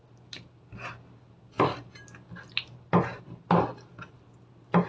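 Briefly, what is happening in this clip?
Kitchen knife chopping soaked wood ear mushrooms on a wooden cutting board.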